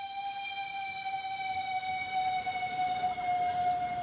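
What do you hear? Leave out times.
Locomotive horn sounding one long continuous blast over the low rumble of a train.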